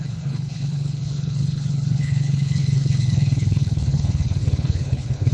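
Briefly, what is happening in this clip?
A motor vehicle passing.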